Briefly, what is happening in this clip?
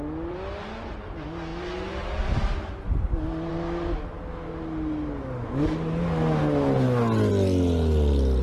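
Supercharged Lotus Exige S2 accelerating hard with its custom valved exhaust wide open.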